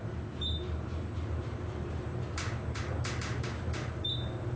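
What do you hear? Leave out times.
Modernized Haughton traction elevator car travelling upward, a steady low hum and rumble heard from inside the cab. Four short, faint high beeps come at roughly even spacing, with a few faint clicks.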